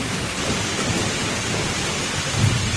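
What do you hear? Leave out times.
Steady rain falling, with thunder rumbling low underneath.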